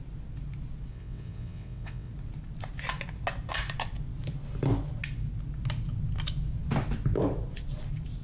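Back cover of a Nokia N91 phone being slid off and handled: scattered sharp clicks and knocks, a cluster about three to five seconds in and another about seven seconds in, the loudest then.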